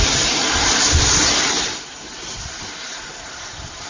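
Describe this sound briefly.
Helicopter cabin noise: a steady rush of hiss and low rumble.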